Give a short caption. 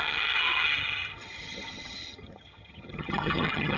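Scuba diver breathing through a regulator underwater.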